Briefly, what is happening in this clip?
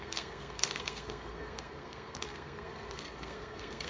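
Small scissors snipping through thin vellum, a string of quiet, irregular snips with light crinkling of the sheet as it is turned.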